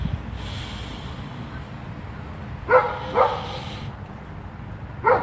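A dog barking: two short barks about two and a half seconds in, then two more near the end, with a sharp click between the last two.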